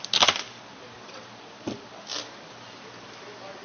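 Styrofoam fish-shipping box being opened: a burst of scraping and squeaking of foam against foam as the lid is worked loose about half a second in, then a couple of short scrapes around two seconds in.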